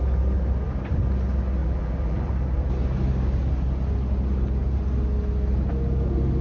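A sailing yacht's engine running at maximum speed, a steady deep hum under a light hiss of wind and water. There is one brief knock about half a second in.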